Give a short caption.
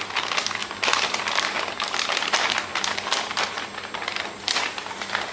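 Clear plastic bag crinkling and crackling as a tripod is pulled out of it, with a dense run of irregular crackles that goes on throughout.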